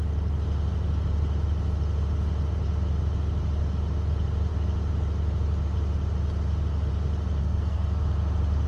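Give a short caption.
Engine of a gas well rig running at a steady speed: a deep, even drone that does not change.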